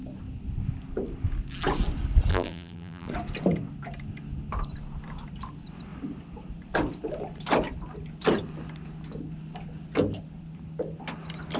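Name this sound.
boat hull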